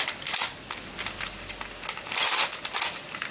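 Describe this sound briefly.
Plastic twisty puzzle, an mf8 Radiolarian 2, being twisted by hand to scramble it: irregular clicks and clacks of its pieces as the faces are turned.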